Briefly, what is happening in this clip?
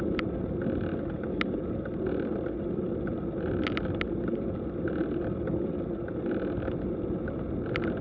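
A bicycle ridden slowly up a steep paved road: a steady rumble of tyres and drivetrain, with many scattered sharp clicks.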